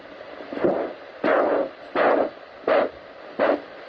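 Handheld Doppler ultrasound probe on the ankle picking up an arterial pulse: five evenly spaced pulsing beats, about one every 0.7 seconds, over a steady hiss. It is a strong signal, the sign of good blood flow through the leg's popliteal-to-distal vein bypass.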